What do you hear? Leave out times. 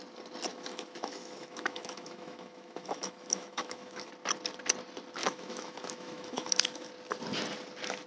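Close-miked chewing and biting of fried cilok (tapioca balls), a run of small crunches and mouth clicks.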